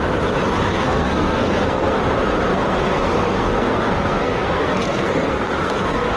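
Wind buffeting the microphone over choppy water slapping around a kayak, a steady rushing noise, with a few faint clicks about four and a half seconds in.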